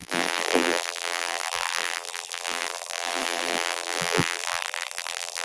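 An abrupt cut a fraction of half a second in ends the wind rumble, leaving a steady hiss of wind in the pine trees. A few faint low knocks come around the middle.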